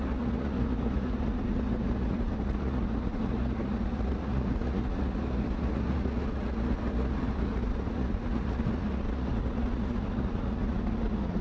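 Benelli TRK 502X's parallel-twin engine cruising at a steady highway speed, its note holding even and dropping slightly in pitch near the end, mixed with the rush of wind.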